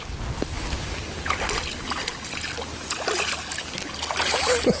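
Hooked largemouth bass splashing at the water's surface on the line, with water sloshing in uneven bursts, and one sharp knock near the end.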